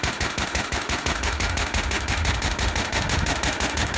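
International Harvester LA/LB single-cylinder stationary engine running steadily, its exhaust beating evenly about seven times a second. A deeper low rumble builds under it about a second in.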